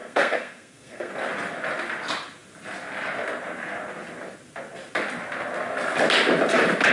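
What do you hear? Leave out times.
A young bobcat knocking and pushing toys around on a vinyl floor.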